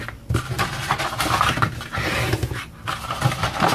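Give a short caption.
Cardstock being folded along its score lines and burnished flat with a bone folder: irregular rustling and scraping of card against card and the mat.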